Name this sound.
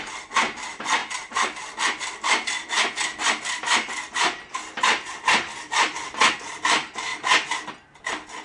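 hacksaw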